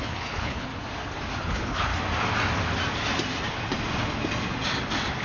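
Double-stack container well cars of an intermodal freight train rolling past close by: steady wheel-on-rail rumble, with a couple of sharp clicks about three seconds in.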